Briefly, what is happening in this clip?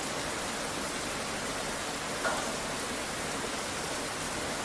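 Steady rain falling, an even hiss of many drops with a few slightly louder single drops.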